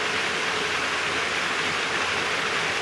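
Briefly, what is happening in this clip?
Fishpond aerator churning the water: a steady, even rush of splashing water.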